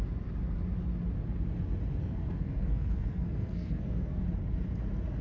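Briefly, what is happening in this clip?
Steady low rumble of a car heard from inside the cabin as it drives over a snow-covered road, engine and tyre noise together.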